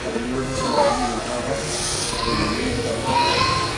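Voices away from the microphone, from people in the audience of a large hall.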